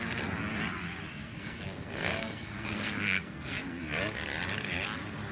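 Motocross motorcycles' engines revving hard as riders come past and over a jump, the pitch rising and falling repeatedly with the throttle.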